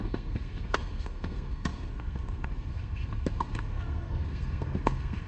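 Tennis rally on a hard court: a string of sharp, irregularly spaced knocks from rackets striking the ball and the ball bouncing, over a steady low rumble.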